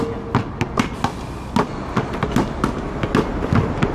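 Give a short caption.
Basketballs bouncing on an outdoor asphalt court, dribbled by a group to make a rhythm. The bounces start as a few single strikes and build into a dense, quickening pattern, over a steady hum of street traffic.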